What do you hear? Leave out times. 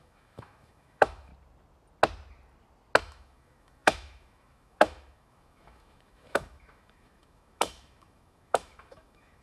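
Hultafors Hunter's Axe, a small 1.2 kg axe, chopping branches off a felled tree.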